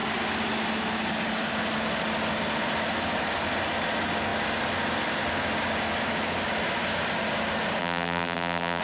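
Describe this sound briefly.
The John Deere 6135HF485 six-cylinder diesel engine of a Baldor 350 kW generator set running steadily at constant speed, with a steady whine over the engine note.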